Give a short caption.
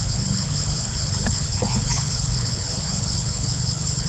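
Steady chorus of insects: a rapid pulsing buzz under a continuous high whine, with a handful of sharp clicks scattered through.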